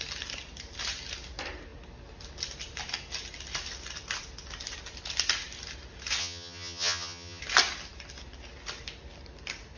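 Foil wrappers of Panini Prizm basketball card packs crinkling and crackling as the packs are handled and one is torn open, in irregular sharp rustles and clicks. The loudest crackle comes about three-quarters of the way through.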